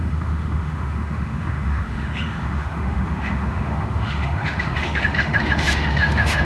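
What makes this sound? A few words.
bird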